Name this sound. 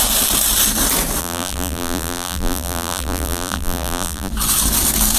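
ice chewing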